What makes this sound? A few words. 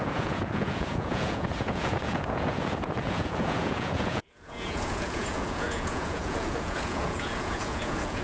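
breaking ice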